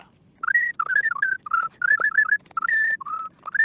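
A man whistling a tune: a string of short notes that rise and fall, starting about half a second in.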